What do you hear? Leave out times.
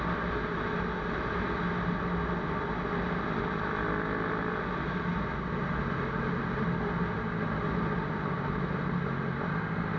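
Dirt bike engine running, its pitch rising and falling as the throttle opens and closes.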